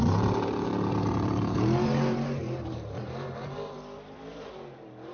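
Nitrous-fed Corvette V8 drag car launching hard down the strip on a 400-shot of nitrous. The engine note climbs, holds, climbs again about two seconds in, then fades quickly as the car pulls away.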